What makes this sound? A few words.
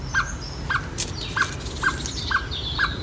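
bird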